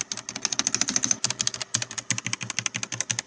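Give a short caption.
Continuous fast typing on a Royal Kludge N80 low-profile mechanical keyboard.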